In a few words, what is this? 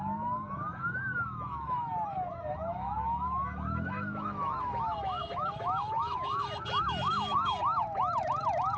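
siren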